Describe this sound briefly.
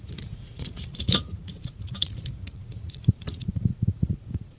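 Close handling noise: irregular rustling, scraping and clicking as a hand moves among the rubber hoses and wiring loom in the engine bay, over a faint low rumble.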